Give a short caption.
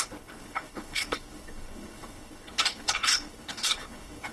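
Screwdriver and screw hardware working against the metal tube frame of an overbed table.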